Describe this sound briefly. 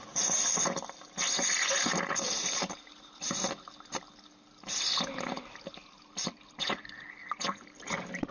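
Water spraying and hissing out of a cracked, pressurised buried water pipe into a flooded pit.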